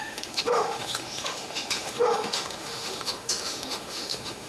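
A dog barking twice, about a second and a half apart, amid the small clicks and smacks of people eating with their hands.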